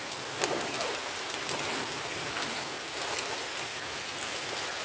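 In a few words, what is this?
rain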